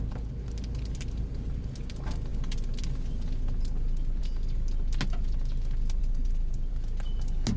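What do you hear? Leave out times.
Sharp scattered taps of hailstones and heavy raindrops striking the car's roof and windshield, heard from inside the cabin over a steady low rumble.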